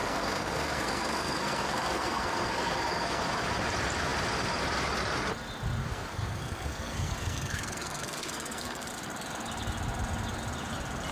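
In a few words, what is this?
traffic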